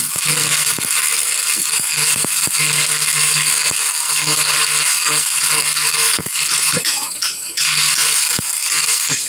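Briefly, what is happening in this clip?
Stick (arc) welding on a broken truck rear axle housing: the electrode's arc crackles and sizzles steadily.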